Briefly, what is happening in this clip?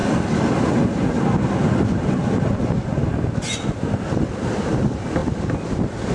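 Steady running rumble of a steam locomotive's wheels on the rails, heard from the cab as it rolls slowly through a yard.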